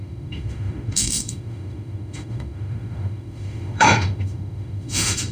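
Metal parts and tools clinking and rattling as an intercooler core is worked out of a supercharged intake manifold by hand. There are short scrapes, and a sharp metallic clack about three and a half seconds in is the loudest. A steady low hum runs underneath.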